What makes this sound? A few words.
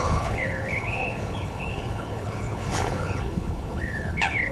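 birds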